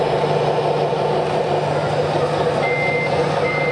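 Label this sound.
RC wheel loader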